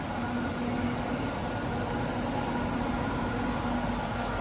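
Electric metro train running at speed, heard inside the carriage: a steady running noise with a constant humming tone.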